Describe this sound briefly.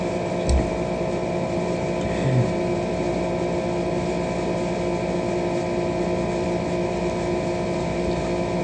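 Steady background hum made of several held tones.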